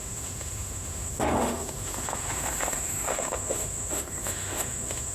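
Crickets trilling steadily. About a second in there is a sharp knock with a brief ring, then a few lighter clicks and taps as glass pickle jars are handled and capped with plastic lids.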